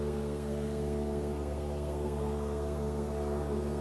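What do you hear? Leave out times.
Light single-engine propeller airplane's piston engine and propeller droning steadily at climb power after takeoff, heard from inside the cabin.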